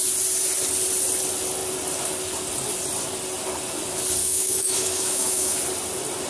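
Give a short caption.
Numatic Henry canister vacuum cleaner running steadily with a constant motor hum, its floor tool sucking up a pile of sand and dirt from carpet. The suction hiss swells and fades with each push and pull of the tool, with occasional sharp ticks.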